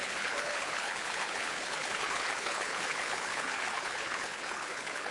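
Theatre audience applauding, a dense steady clapping that eases off toward the end.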